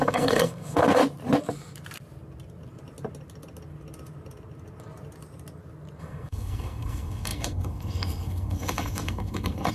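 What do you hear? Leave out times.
Hand tools working on an old sewing machine: scattered clicks and scraping as a ratcheting wrench and screwdriver loosen its bolts, with several sharp knocks of metal parts and tools on the workbench.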